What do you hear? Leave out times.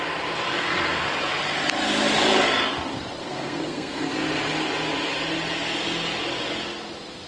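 A loud car accelerating up the street and driving past.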